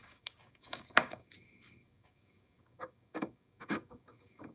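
Scattered light clicks and taps of a metal hobby knife against old Eveready flashlight batteries and the plastic battery compartment of a portable cassette player, the sharpest about a second in.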